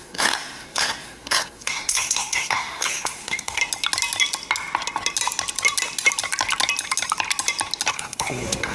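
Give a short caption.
Kitchen sounds of cooking: utensils and dishes clinking and knocking.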